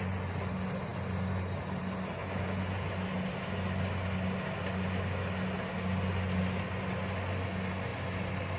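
Kubota DC-70 combine harvester at work cutting rice: its diesel engine and harvesting machinery run steadily with a low engine hum under a broad mechanical clatter and whir, a little louder about six seconds in.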